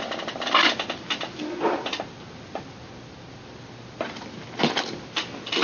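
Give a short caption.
A ferret scrambling over a fabric backpack: irregular rustling and scrabbling in short bursts.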